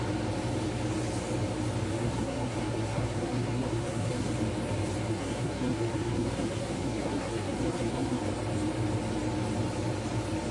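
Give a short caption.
Wood lathe running steadily with a resin pen blank spinning between centres: a constant machine hum made of several steady tones.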